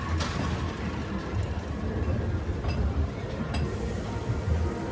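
Ghost train dark-ride car rumbling steadily along its track, with a few light clicks. A sudden loud hiss starts near the end.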